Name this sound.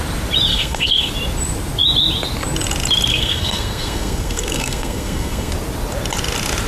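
bird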